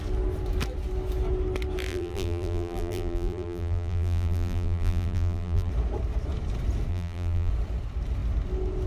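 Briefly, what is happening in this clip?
Train horn sounding two long blasts.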